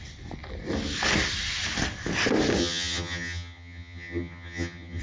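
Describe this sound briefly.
Microfiber dust mitt rubbing along window blind slats: irregular swishing wipes, with the slats knocking and clacking against each other, and a single sharp click late on.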